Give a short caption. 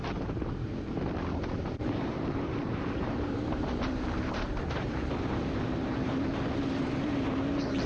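Small dirt bike engine running at a steady cruising pace, its pitch easing slowly up and down with the throttle, with wind buffeting the on-board microphone.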